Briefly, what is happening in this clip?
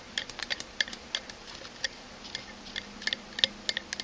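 A thin stir stick clicking against the inside of a glass jar as it stirs HVAC stop-leak sealant mixed into water.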